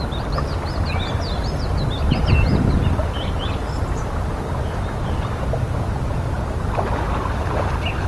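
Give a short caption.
Small songbirds chirping and singing throughout in short high rising and falling notes, over a steady low rumble.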